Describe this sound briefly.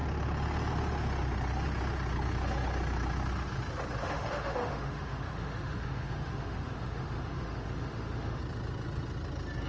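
Diesel tractor engine running as the front loader works a compost pile.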